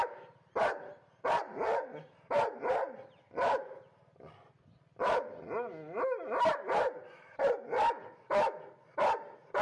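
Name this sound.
dog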